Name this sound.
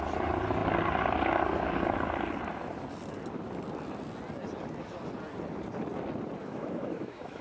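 warbird aircraft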